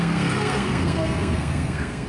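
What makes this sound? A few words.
toy RC car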